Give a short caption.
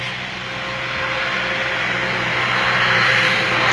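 Van engine running steadily, turning a jugaad water pump through its bare wheel hub.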